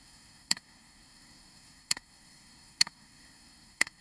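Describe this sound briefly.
Computer mouse button clicking.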